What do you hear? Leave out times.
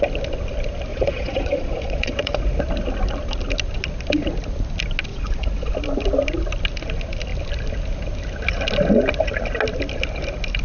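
Underwater sound: muffled water movement with a few bubbling gurgles, and irregular sharp clicks scattered throughout.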